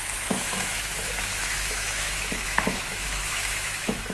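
Bone-in lamb pieces sizzling in hot coconut oil in a non-stick wok, browning on a slightly above medium heat. A wooden spatula turns the meat, knocking against the pan a few times over the steady hiss.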